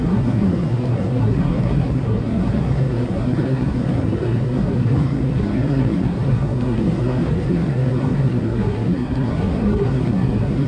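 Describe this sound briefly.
Boeing 737-200's Pratt & Whitney JT8D turbofan engines running steadily at climb power, heard from inside the cockpit during the climb-out just after takeoff.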